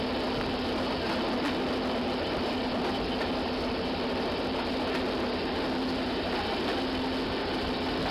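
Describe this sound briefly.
Class 66 diesel locomotive's EMD two-stroke V12 working under power at the head of the train, heard from an open coach window together with the wheels running on the rails.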